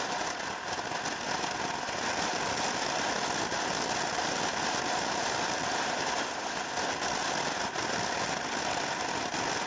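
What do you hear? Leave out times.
Motor scooter riding on the road, heard as a steady rush of wind over the microphone mixed with the drone of its engine and tyres.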